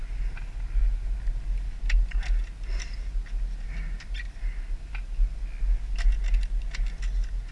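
Wind buffeting a helmet camera's microphone as a steady low rumble, with scattered small clicks and faint squeaks over it.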